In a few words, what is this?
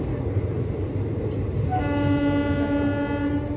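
train horn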